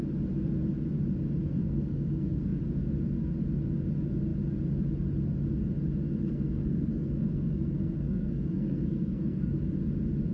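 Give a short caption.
Steady low cabin drone inside a Boeing 737-700 from a window seat over the wing. Its CFM56-7B engines are idling as the aircraft holds before takeoff.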